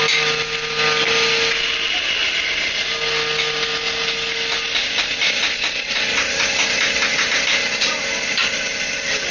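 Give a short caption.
Bandsaw cutting into a wooden table-leg block.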